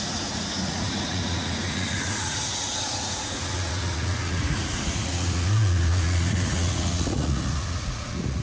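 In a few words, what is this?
diesel train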